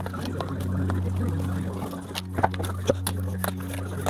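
Cordless oscillating multi-tool with a cold knife blade buzzing steadily as it cuts through the urethane glue holding a bonded panoramic roof glass, with scattered clicks and scrapes of the blade against the glass edge.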